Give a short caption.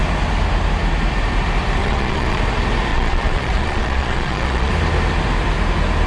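Underfloor diesel engines of a GWR Networker Turbo diesel multiple unit idling at the platform: a steady low rumble that swells and eases slowly.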